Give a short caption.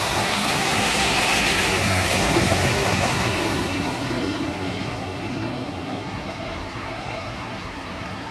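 Traffic passing on a rain-soaked road: tyres hissing through standing water as cars and a truck go by. The swish swells and fades a few times, loudest as vehicles pass close, with a low engine hum under one of the passes.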